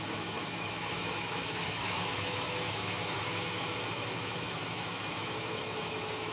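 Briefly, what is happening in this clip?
Large vertical band sawmill running steadily, its blade cutting lengthwise through a big trembesi log on the carriage.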